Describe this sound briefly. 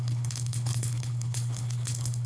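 Flux-cored lead-free solder crackling and sizzling as it melts against the soldering iron tip.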